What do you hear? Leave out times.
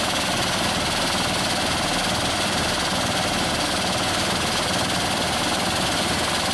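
Engine-driven soil screening machine running steadily, with a dense mechanical noise that stays unchanged throughout.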